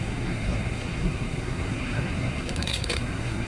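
Steady low room hum with a faint high whine, broken by a soft thump about a second in and two short runs of faint rapid clicking in the second half.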